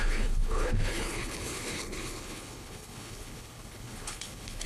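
A man's heavy breaths through the nose, then a few light clicks as a glass hot-sauce bottle is tipped over a metal spoon.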